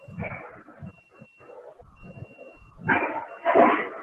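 A dog barking twice in the background, two short barks close together near the end.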